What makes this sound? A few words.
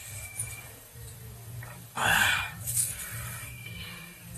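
person eating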